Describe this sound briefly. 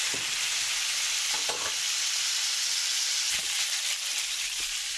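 Pasta sizzling hard in a hot pan of rendered guanciale fat and starchy pasta water, a steady hiss that starts suddenly, with a few light knocks of a utensil against the pan while it is stirred.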